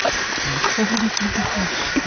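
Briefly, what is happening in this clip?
A low man's voice making short wordless vocal sounds, in brief stretches.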